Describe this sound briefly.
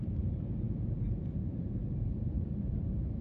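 Steady low rumble of engine and airflow noise inside the cabin of an Airbus A320neo in flight on approach to land, with a faint steady hum above it.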